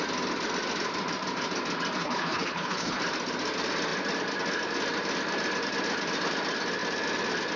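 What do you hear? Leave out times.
4.1-litre Chevrolet straight-six engine, just fired up, running steadily.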